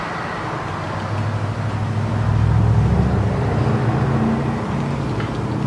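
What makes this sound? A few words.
motor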